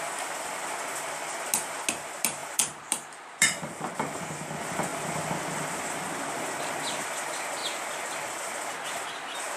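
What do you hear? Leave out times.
Small hard clicks and knocks of parts being handled on a ceiling fan motor as its capacitor and wiring are fitted.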